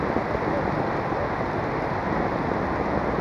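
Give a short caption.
Heavy rain falling steadily on the street: an even, unbroken hiss.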